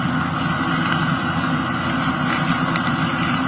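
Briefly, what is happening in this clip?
A steady low hum with no pauses, with a few faint clicks of a plastic Rubik's cube being twisted.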